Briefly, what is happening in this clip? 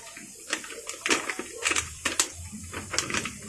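Chicken nuggets frying in hot oil in a pan: a sizzle full of irregular crackles and pops from the spattering oil.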